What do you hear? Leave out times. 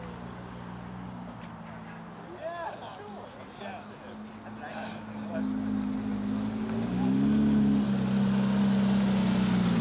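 Porsche 911 GT3 RS's flat-six engine running at low revs as the car rolls slowly by. The revs rise and fall briefly a few times.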